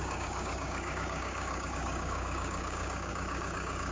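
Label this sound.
tractor engine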